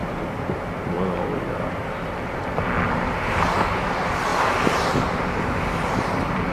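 Steady road and engine noise of a car driving along a city street, heard from inside the car, growing louder for a couple of seconds about halfway through.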